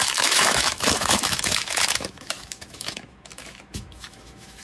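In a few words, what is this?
card pack wrapper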